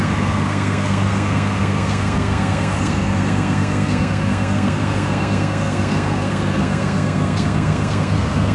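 A steady low mechanical hum that stays even throughout.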